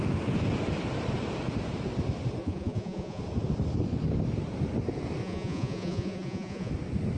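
Surf washing on the shore, a steady hiss, with wind buffeting the microphone in a low, fluttering rumble.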